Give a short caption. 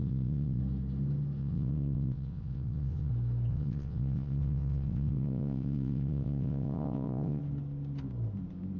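Turbocharged Nissan 370Z's 3.7-litre V6 under way with its new downpipes, heard from inside the cabin.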